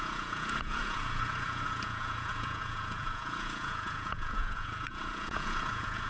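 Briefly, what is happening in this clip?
KTM 450 single-cylinder four-stroke dirt bike riding a muddy green lane, the engine note swelling and easing as the throttle is worked, with occasional knocks and clatter from the bike over the rough track.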